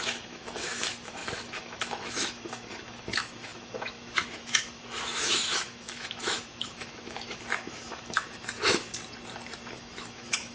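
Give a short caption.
Close-miked bite into a crunchy hard taco shell.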